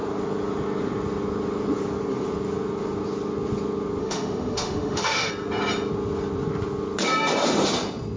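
Steel parts of a welded iron cage wheel frame knocking and ringing as long steel strips are handled against it: a few sharp clanks past the middle and a louder ringing clank near the end, over a steady hum.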